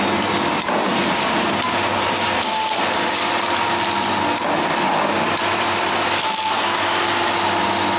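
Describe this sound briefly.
Vertical form-fill-seal powder packaging machine running.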